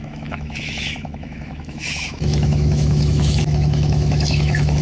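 A steady low hum like a running engine, faint at first, that jumps much louder about two and a half seconds in and then holds steady.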